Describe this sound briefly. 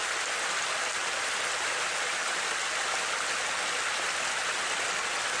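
Water running over a weir: a steady, even rush with no break.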